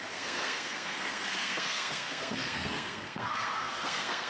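Ice hockey play along the boards: skates and sticks scraping on the ice, with two thuds of bodies or the puck hitting the boards, the louder about three and a half seconds in. A steady high tone starts right after it and holds to the end.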